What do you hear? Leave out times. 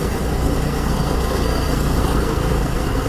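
Yezdi Scrambler's single-cylinder motorcycle engine running under way.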